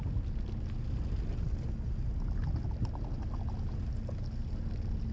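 Steady low rumble of wind buffeting the microphone on a fishing boat at sea, with a faint steady hum underneath.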